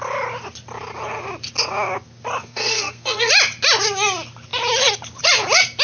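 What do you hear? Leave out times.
A puppy growling as it fights.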